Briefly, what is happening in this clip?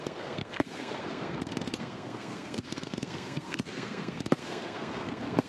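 Professional aerial fireworks display: shells bursting in rapid succession, many sharp bangs over a dense, unbroken crackle that barely lets up.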